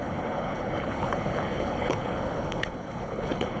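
Steady rush of a river, with a few sharp plastic clicks and knocks as fly boxes are snapped shut and handled; the loudest click comes about two seconds in and another just before three seconds.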